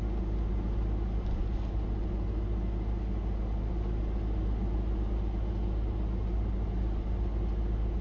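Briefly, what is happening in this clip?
Optare Solo single-decker bus's diesel engine pulling steadily under load on a hill climb, heard from inside the passenger saloon as a continuous low drone.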